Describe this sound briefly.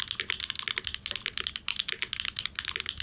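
Fast, continuous typing on a QK75N mechanical keyboard with stock SWK Jieum V2 clacky switches, a carbon-fibre plate with plate foam, and GMK keycaps: a dense stream of sharp clacks.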